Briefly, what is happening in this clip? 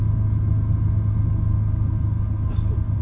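Solaris Urbino 12 city bus slowing down, its engine and drivetrain whine falling in pitch.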